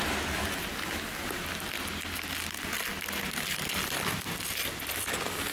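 Ceramic wool insulation being handled and pressed onto a brick oven dome: irregular crackling and clicks over a low steady rumble.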